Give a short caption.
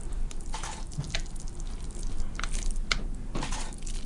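Hands kneading and squeezing a crumbly food mixture in a plastic mixing bowl: a dense run of small crunching, crackling sounds.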